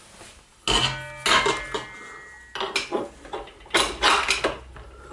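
Metal clanks and clicks as a dough hook is handled and fitted onto a stand mixer over a stainless steel mixing bowl. The loudest clank comes about half a second in and rings briefly, and several more clatters and clicks follow.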